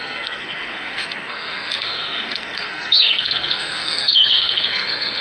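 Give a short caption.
Woodland songbirds singing, many short chirping phrases overlapping, over a steady hiss.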